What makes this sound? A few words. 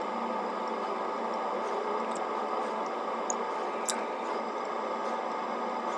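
lipstick applicator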